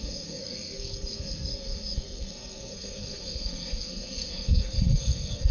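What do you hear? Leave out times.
Steady high-pitched chorus of insects, with an irregular low rumble underneath.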